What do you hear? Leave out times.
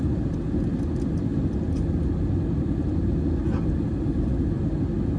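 Steady low rumble of engine and airflow noise inside the cabin of an Airbus A320 flying low on approach.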